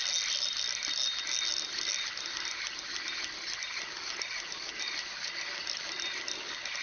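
Fishing reel being wound in, a fine clicking with a rhythm of about two handle turns a second.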